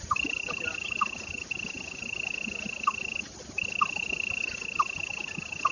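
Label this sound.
insect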